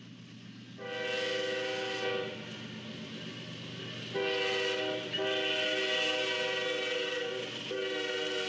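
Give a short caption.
Freight locomotive's multi-chime air horn sounding four blasts.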